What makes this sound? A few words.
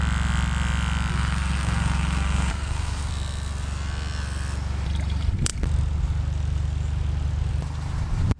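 hair clippers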